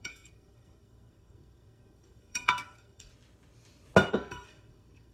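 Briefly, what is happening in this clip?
Metal utensil clinking against a glass baking dish and a plate in scattered sharp knocks, some with a brief glassy ring, as set nougat bars are cut and lifted out.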